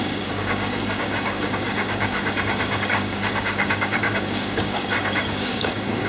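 Black pastel pencil scratching on pastel paper in quick, evenly spaced short strokes as the pupil is filled in. The sound is faint.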